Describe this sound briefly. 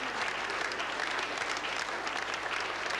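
Sustained applause from a concert audience and the choir, many hands clapping steadily.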